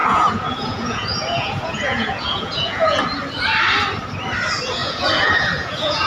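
Birds chirping in the trees, with many short scattered calls, over faint voices of people.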